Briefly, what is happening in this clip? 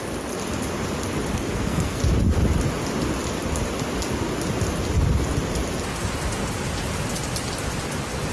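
Steady rain falling, heard from an open balcony.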